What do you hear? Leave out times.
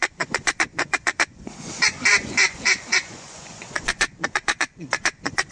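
Mallard duck call blown in loud runs of sharp hen quacks.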